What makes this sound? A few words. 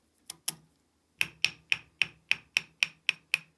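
hammer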